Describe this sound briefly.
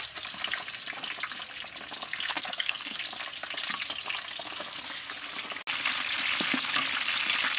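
Pieces of pig leg deep-frying in a wok of hot oil: a dense, steady crackling sizzle.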